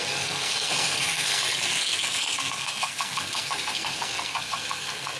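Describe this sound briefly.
Hornby 00-gauge model steam locomotive running around the track: its small electric motor whirs and its wheels rattle over the rails.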